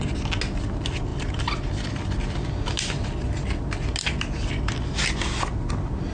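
Small cardboard box being opened by hand, its flap folded back and the insert slid out: scattered crisp clicks and rustles of card, the sharpest about two and a half seconds in.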